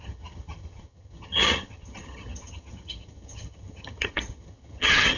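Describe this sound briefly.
Small dog panting hard while humping a blanket, with three louder short rushes of noise.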